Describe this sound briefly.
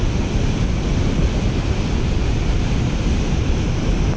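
Heavy floodwater rushing through the open spillway gates of a dam: a loud, steady roar of falling water and spray, with most of its energy low down.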